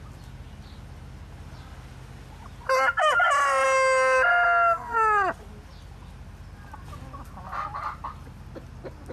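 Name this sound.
rooster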